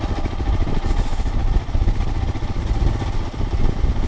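Royal Enfield Himalayan motorcycle's single-cylinder engine running steadily while being ridden.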